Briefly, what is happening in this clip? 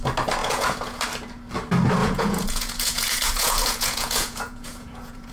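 Foil wrappers of hockey card packs crinkling and tearing as the packs are opened, with cards handled and sorted in irregular bursts of rustling and crackle.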